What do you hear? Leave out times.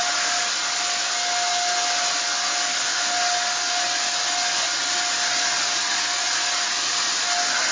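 Electric paint sprayer running steadily while spraying: a strong airy hiss of air and atomised paint over a steady mid-pitched motor whine that wavers briefly a few times.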